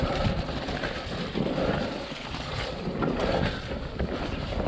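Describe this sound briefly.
Electric mountain bike descending fast on a muddy dirt trail: wind buffeting the microphone over the rumble of the tyres, with a few sharp knocks from the bike over bumps.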